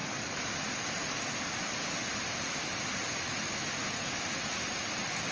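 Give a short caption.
Small waterfall splashing into its plunge pool: a steady rush of falling water.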